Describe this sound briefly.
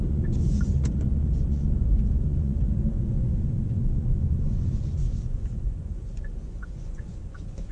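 Cabin sound of a Kia XCeed 1.6 CRDi diesel on the move: a steady low rumble of engine and road.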